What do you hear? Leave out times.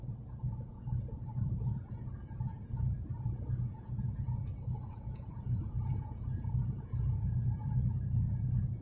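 Low, steady road and engine rumble inside a vehicle moving at highway speed.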